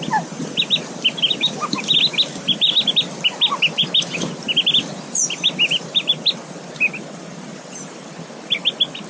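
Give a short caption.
Newly hatched mallard ducklings peeping from under the brooding hen.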